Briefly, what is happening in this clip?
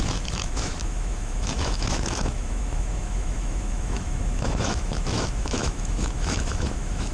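A cat chewing a caught mouse, with irregular wet crunches and clicks of bone at close range from a camera on the cat itself.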